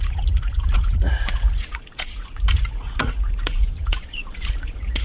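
Steel spade digging into wet mud at the water's edge: irregular sharp scrapes and wet slaps, with water sloshing and a steady low rumble underneath.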